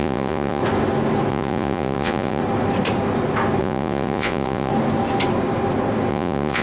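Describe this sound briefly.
A steady mechanical hum.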